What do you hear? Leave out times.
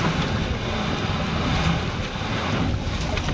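Wind buffeting the microphone over the slosh of sea water around a small outrigger fishing boat.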